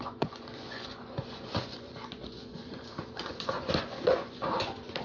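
Packaging of a Bop It toy being handled and opened: scattered clicks, rustles and crinkles of cardboard and plastic, busiest about four seconds in, over a faint steady hum.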